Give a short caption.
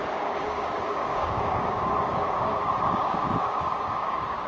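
An Indian Railways WAP-1 electric locomotive gives a short horn blast.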